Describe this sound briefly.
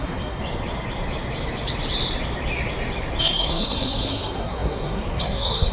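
Songbirds in the dawn chorus.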